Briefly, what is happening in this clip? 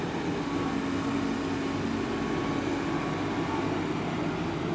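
Hitachi EX200 hydraulic excavator's diesel engine running under working load, a steady drone whose tone shifts as the hydraulics swing the arm and dump the bucket.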